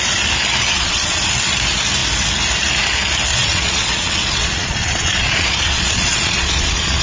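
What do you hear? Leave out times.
Miniature toy slot cars lapping an oval track.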